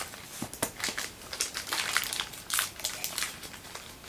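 Plastic packaging crinkling in irregular, quick crackles as the Beyblade layer is unwrapped.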